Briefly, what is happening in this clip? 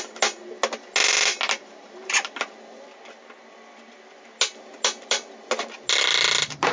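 Wooden pine brackets handled and set down on a wooden workbench: scattered sharp knocks and clatters, several in quick succession, with a couple of longer noisy scuffs.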